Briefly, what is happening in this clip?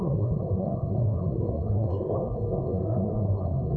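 Steady wind rumbling on the microphone.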